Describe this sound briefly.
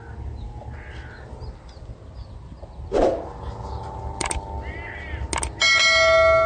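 Tableware clinking as dishes and utensils are handled.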